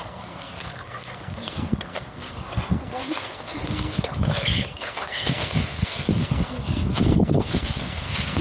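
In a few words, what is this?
footsteps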